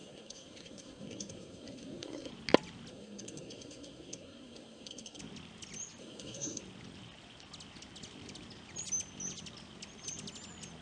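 Hummingbirds giving short, high chip notes again and again, with many quick ticks, over a steady high drone. A single sharp click about two and a half seconds in is the loudest sound.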